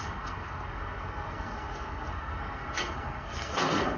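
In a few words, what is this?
steel frame impact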